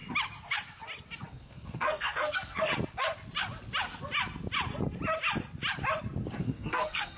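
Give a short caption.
A dog barking and yipping in quick, repeated runs throughout.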